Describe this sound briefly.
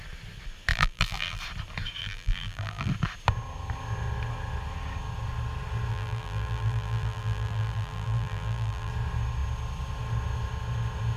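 Steady low rumble of the cruise boat's engine and the rushing water of its bow wave.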